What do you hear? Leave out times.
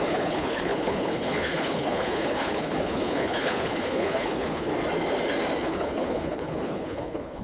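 Freight train of enclosed autorack cars rolling past close by.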